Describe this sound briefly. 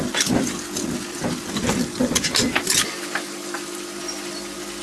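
Fingers handling the opened Canon A-1 camera body and its flex circuit, giving irregular small clicks, taps and rustles.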